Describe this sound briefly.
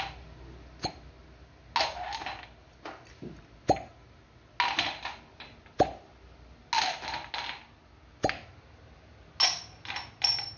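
Glass cupping cups being pulled off a back one after another, with a sharp pop as each suction seal breaks. Glass cups clink and ring as they knock together, about a dozen sharp sounds in all.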